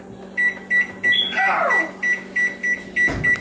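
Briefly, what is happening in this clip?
Microwave oven keypad beeping as its buttons are pressed.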